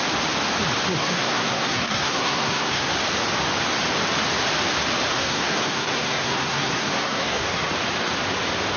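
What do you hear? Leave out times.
Steady, unbroken rush of fast-flowing water, as from a mountain creek or waterfall close by.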